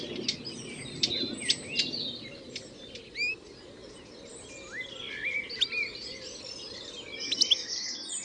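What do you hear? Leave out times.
Several songbirds singing and calling at once, a busy mixed chorus of high chirps and trills.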